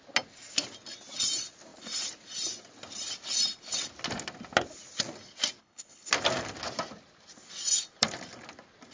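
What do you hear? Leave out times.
Machete blade working split bamboo slats: a string of sharp chopping knocks.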